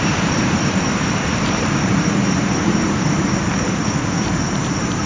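Night insects chirping steadily in several continuous high tones, over a low steady rumble.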